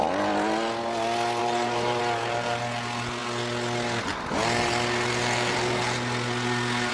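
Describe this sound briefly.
Walk-behind petrol lawn mower engine running steadily while cutting wet grass.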